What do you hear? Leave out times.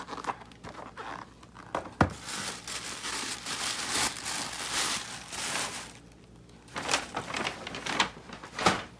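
Crumpled kraft packing paper rustling and crinkling as it is pulled out of a bag and handled, with a few sharp knocks of boxes being handled and set down.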